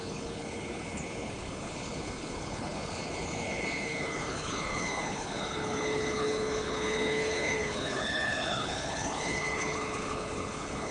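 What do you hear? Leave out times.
Brushless electric motor and propeller of an FMS 1500mm Cessna 182 foam RC plane flying on a 3-cell LiPo.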